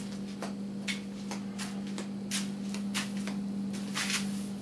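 Irregular rustling, shuffling and light knocks of a person moving about and sitting down on a chair, over a steady low hum.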